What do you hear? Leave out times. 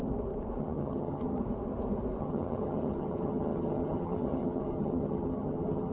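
Steady wind rumble on the microphone mixed with the noise of a Polygon Stratos S7 road bike rolling along an asphalt path, with a few light clicks and rattles scattered through it.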